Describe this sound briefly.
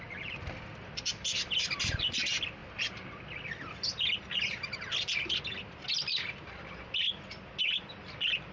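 Budgerigars chirping: a continuous stream of short, high, rapid chirps in bursts, with a few soft low thumps.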